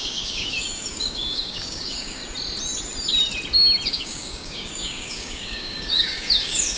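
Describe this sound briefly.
Birds chirping and calling continually, with many short high chirps and quick falling whistles overlapping one another.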